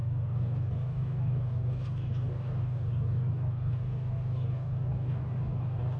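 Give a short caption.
Gator utility vehicle's engine running steadily while riding down a rough trail, with knocks and rattles over bumps.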